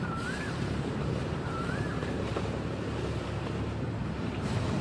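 Steady low rumble of canal taxi boats' engines mixed with wind buffeting the microphone. A bird gives a short rising-and-falling whistle twice in the first two and a half seconds.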